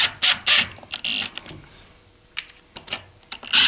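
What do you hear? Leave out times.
Milwaukee Fuel cordless impact driver driving wood screws through a hinge into a wooden frame in short trigger bursts.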